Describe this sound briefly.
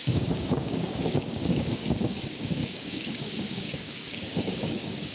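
Steady heavy rain hissing.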